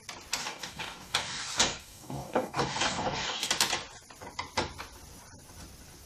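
Scattered light clicks, taps and rustles of hands unplugging the LVDS ribbon cable inside an opened LCD TV and moving its wiring about. The handling thins out about four and a half seconds in.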